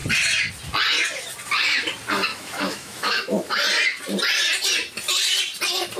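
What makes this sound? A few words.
piglet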